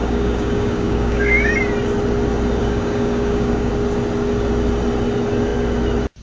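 A house cat gives one brief, high meow about one and a half seconds in, over a steady background hum. The hum cuts off suddenly near the end.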